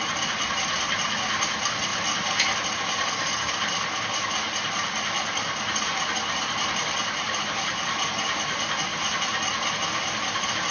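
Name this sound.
drone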